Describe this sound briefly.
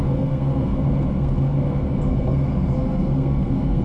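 Steady, loud rumble of a bicycle riding along a paved trail, picked up by a bike- or body-mounted camera: wind on the microphone and tyre-and-frame vibration, with a constant low hum underneath.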